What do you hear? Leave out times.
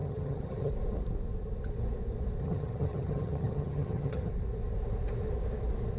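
Steady, loud wind rush and rumble on a bike-mounted GoPro's microphone while racing at speed.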